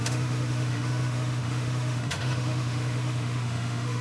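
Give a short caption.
Apollo Intensa Emozione's V12 engine idling steadily at close range.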